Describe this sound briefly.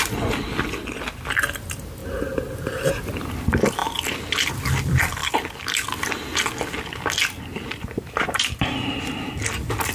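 Close-miked chewing of kimchi pork-belly fried rice, a dense run of short clicks and wet mouth noises, with a wooden spoon scraping the pan as it scoops more mouthfuls.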